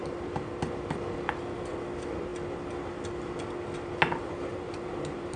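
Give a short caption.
Scattered light metallic taps and clinks, about a dozen spread irregularly, from a hammer and tongs on an anvil as a thin hot mild-steel tip is scrolled into a curl.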